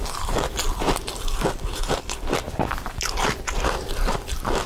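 Close-up crunching of a mouthful of powdery shaved ice dusted with matcha powder being chewed, in quick irregular crunches about two a second.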